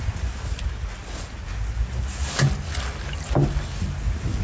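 Fresh herbs and greens being swished and pressed by hand in water in an enamel basin, with two sharp thumps about two and a half and three and a half seconds in, the second the loudest.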